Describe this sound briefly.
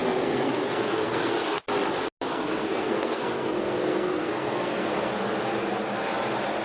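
A pack of IMCA stock cars' V8 engines running at race speed on a dirt oval, a steady dense engine noise.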